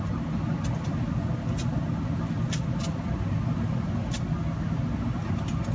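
A steady low rumble runs throughout, with a few faint, sharp ticks scattered over it.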